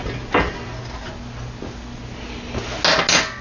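Metal parts clanking on a workbench: a light click about half a second in, then two sharp metallic clanks about a quarter second apart near the end, as the sheet-metal heat shield and hardware are handled.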